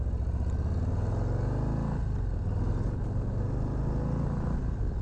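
Harley-Davidson Low Rider ST's Milwaukee-Eight 117 V-twin pulling away and accelerating. The pitch rises, drops at an upshift a little under two seconds in, then climbs again.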